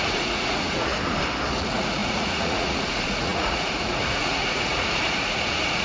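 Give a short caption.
An engine idles steadily with a low, even hum.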